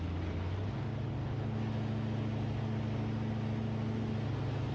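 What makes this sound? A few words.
car engine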